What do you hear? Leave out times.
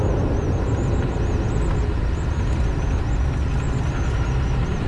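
Cockpit noise of a Learjet 60XR on its landing rollout: the twin turbofans running in reverse thrust over a steady low rumble from the wheels on the runway.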